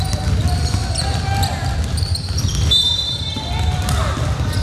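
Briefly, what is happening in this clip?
Sound of a basketball game on a hardwood gym court: players' voices calling out over one another, a basketball bouncing and sneakers squeaking, over a steady low rumble.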